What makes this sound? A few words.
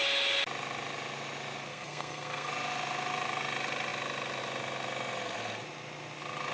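angle grinder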